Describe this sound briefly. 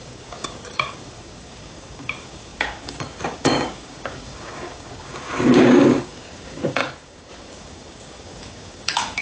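A table knife clinking and scraping against a glass jam jar, with scattered light knocks of utensils and a plate on a wooden table.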